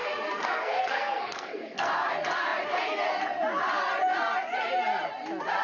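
A crowd of girls' and young women's voices singing and shouting together, with rhythmic clapping about three claps a second.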